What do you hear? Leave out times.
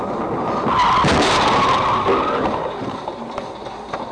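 Car crash heard through a dashcam's microphone. Steady road noise inside the car.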